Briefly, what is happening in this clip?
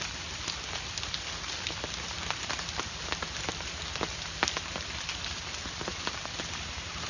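Light drizzle falling on a pond and the leaves around it: a steady patter with scattered louder drops.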